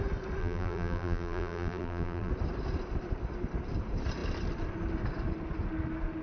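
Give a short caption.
Engwe Engine Pro e-bike riding on a paved road: wind rushing over the microphone and tyre noise, with a steady whine from the electric hub motor.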